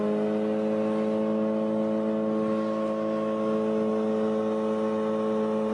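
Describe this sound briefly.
Tofaş sedan's engine held at high revs in a long burnout, spinning its rear tyres on the tarmac.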